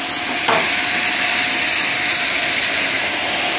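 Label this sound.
air compressor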